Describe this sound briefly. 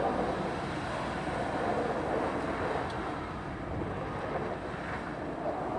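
Toyota LandCruiser 200 Series V8 working up a steep, rocky dirt climb in low range, its tyres crunching over gravel and loose stones with occasional sharp stone clicks.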